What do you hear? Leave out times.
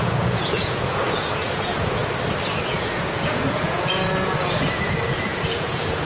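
Insects buzzing steadily, with scattered short high chirps over the buzz.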